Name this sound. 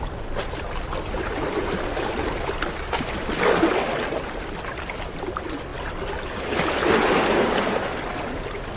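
sea waves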